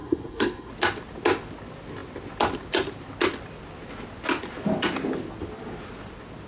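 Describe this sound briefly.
Toggle switches on a boat switch panel being flipped one after another, with the 12 V relay module clicking as its channels switch the valves: about twenty sharp, irregularly spaced clicks.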